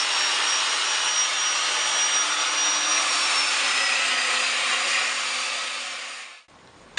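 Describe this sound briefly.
Angle grinder with a sanding disc running against the staves of a cherry-wood barrel: a steady motor whine over the rasp of sanding.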